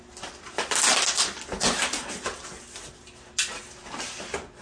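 Box cutter slicing through packing tape on a cardboard shipping box, the cardboard crackling and scraping in several irregular bursts, loudest about a second in.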